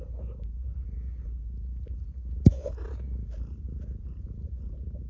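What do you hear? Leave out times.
Calico mother cat purring steadily as her newborn kittens nurse.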